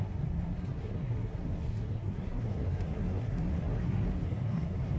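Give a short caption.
John Deere S780 combine (473 hp) heard from inside its cab while harvesting corn: a steady, loud low drone of the engine and threshing machinery.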